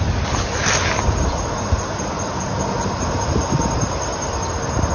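Crickets chirping in a steady high trill, with a brief swish about a second in.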